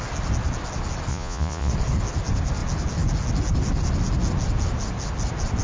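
Insects stridulating in a summer mountain meadow: a high, rapid, even pulsing, about five pulses a second, over a low uneven rumble.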